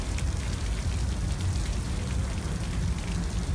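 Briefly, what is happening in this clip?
Water sprinklers spraying, a steady hiss and patter of water falling on the ground, over a steady low rumble.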